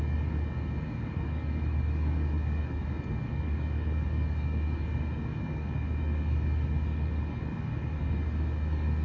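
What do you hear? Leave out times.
Cabin noise of a Boeing 737-800 in flight.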